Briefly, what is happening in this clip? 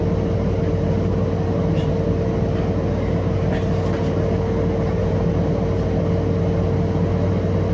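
Steady machine hum: a constant low drone with a steady mid-pitched tone over it, unchanging throughout, with a few faint light ticks.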